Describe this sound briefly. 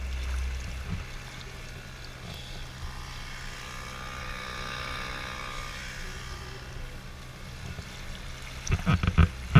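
Small outboard motor on an inflatable boat running steadily at low speed, a low even hum, with water along the hulls.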